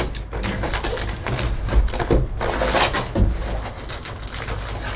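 Clear plastic shrink-wrap being torn off a sealed hobby box of trading cards, crinkling and crackling in an irregular run of short sharp rustles.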